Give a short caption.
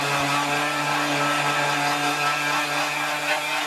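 Small handheld rotary engraver, driven by a DC motor, whining steadily as its bit scratches into a thin metal tin.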